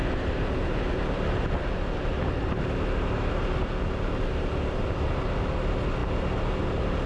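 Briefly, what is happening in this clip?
Vehicle under way at a steady pace on the road: the engine runs evenly with a few faint steady tones, over a constant wash of road and wind noise.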